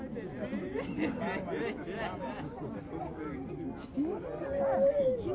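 Several people talking at once in overlapping chatter, with one voice drawing out a long note about four and a half seconds in.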